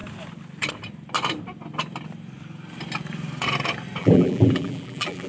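Metal knocks and clanks from a tractor PTO drive shaft with a universal joint being handled and fitted onto a thresher's splined input shaft, with two louder thumps about four and a half seconds in. A steady low engine hum runs under it.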